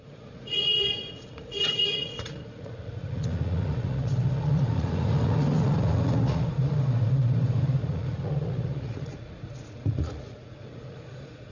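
Two short car-horn toots, then a passing vehicle whose engine sound swells to a peak about five and a half seconds in and fades away. A single sharp knock near the end.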